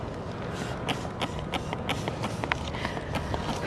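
Trigger spray bottle spritzing a lemon tree's leaves with a run of short, faint squirts, about three a second.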